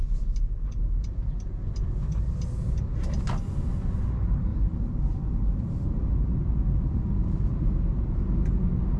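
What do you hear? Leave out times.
In-cabin drive noise of a 2014 Honda Civic's 1.8 i-VTEC four-cylinder on the move: a steady low rumble of engine and road, with scattered light clicks and knocks.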